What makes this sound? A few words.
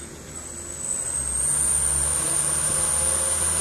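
truck engine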